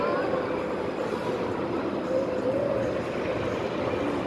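Amusement-park kiddie train ride car rolling along its track with a steady, even rumble.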